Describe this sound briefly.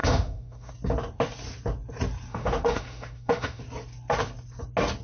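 KitchenAid hand potato masher pushed repeatedly through soft boiled potatoes, knocking against the bottom of a stainless steel pot.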